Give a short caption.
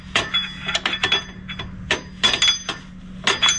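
Sharp metallic clicks and clinks, about fifteen at an uneven pace, some ringing briefly. A screwdriver is turning the star-wheel adjuster of a 2006 Toyota Camry's rear drum brake to push the shoes outward, because the shoes sat too far from the drum for the parking brake to hold.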